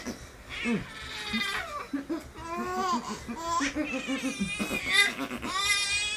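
Baby laughing while being played with: a run of quick short laughs, then long high-pitched squealing laughs near the end.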